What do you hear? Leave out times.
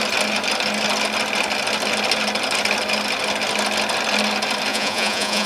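Small electric motor of a homemade lathe running steadily.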